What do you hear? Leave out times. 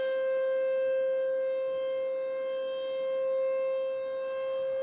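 American Signal ASC T-128 rotating electromechanical warning siren sounding its steady alert tone, growing louder and softer as the horn turns past.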